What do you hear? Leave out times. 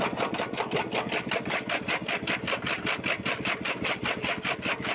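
Chaff cutter (toka) driven by a small petrol engine, running steadily while its flywheel blades chop green fodder in a fast, even beat.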